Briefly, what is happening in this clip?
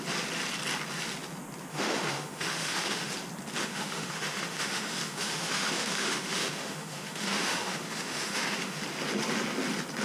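Plastic packaging crinkling and rustling as a kit parts package is handled and opened, in irregular crackly rustles.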